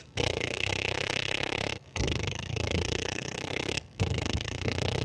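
A young man imitating a Royal Enfield Bullet motorcycle engine with his voice and mouth. There are three long, rumbling engine sounds, each nearly two seconds, with brief pauses between them.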